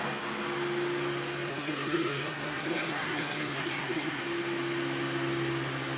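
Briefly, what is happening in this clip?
Hoover Power Drive self-propelled upright vacuum cleaner running steadily as it is pushed back and forth over carpet, with a rubbing that the owner puts down to broken tabs on a worn base plate.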